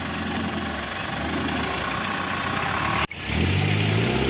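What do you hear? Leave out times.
Off-road 4x4 engines running.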